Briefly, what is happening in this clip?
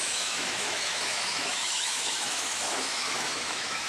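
Electric Traxxas Slash RC short-course truck driving on a dirt track, its motor and gears whining up and down in pitch as it speeds up and slows, over a steady loud hiss of hall noise.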